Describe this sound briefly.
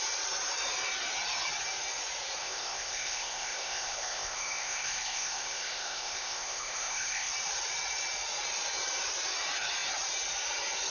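Electric hot-air styling brush blowing steadily as it is drawn through long hair: an even fan hiss with a thin, steady whine.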